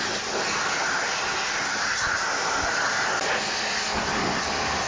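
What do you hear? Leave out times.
High-pressure washer jet spraying water onto a tractor's engine, chassis and front tyre.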